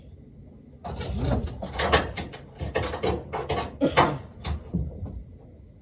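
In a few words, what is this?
handling objects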